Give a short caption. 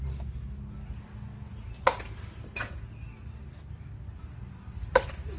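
Baseball bat hitting soft-tossed balls.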